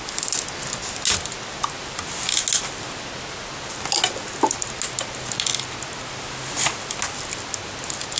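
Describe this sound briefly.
Irregular clicks, taps and short rustles of a Dell XPS M1530's replacement LCD panel being handled and set into the laptop's display lid.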